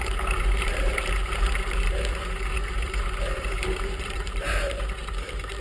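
Bicycle riding over a gravel road, heard from a handlebar-mounted camera: a steady low rumble of tyres and wind on the microphone that gradually eases off as the bike slows.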